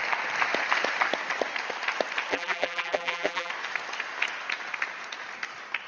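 Audience applauding, many hands clapping at once. It is fullest early on and dies away over the last couple of seconds.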